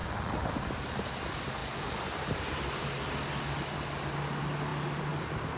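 Road noise from a vehicle driving along, with wind buffeting the microphone and a steady low engine hum from about two seconds in until shortly before the end.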